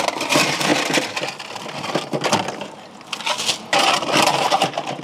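Ice cubes clattering and rattling as they are scooped out of an ice maker's storage bin into a plastic bag, in two bouts: a long one at the start and a shorter one about three and a half seconds in.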